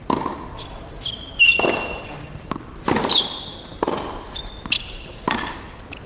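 Tennis ball being struck by rackets and bouncing on a hard court in a rally, a sharp pop every second or so, with tennis shoes squeaking on the court a few times.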